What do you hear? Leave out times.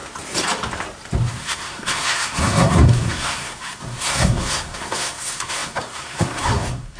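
Irregular wooden knocks, bumps and clatter as pieces of log are handled and shifted.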